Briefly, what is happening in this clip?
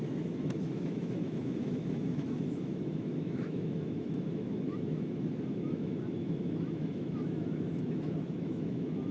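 Airbus A320 cabin noise in flight: the steady, low rumble of engine and airflow noise heard inside the passenger cabin, even in level throughout.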